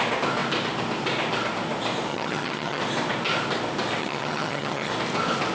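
Sneakers tapping and squeaking briefly on a tiled floor during squats, about two taps a second, over a steady rushing background noise.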